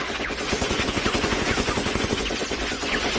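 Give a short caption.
Automatic machine-gun fire in one continuous rapid stream.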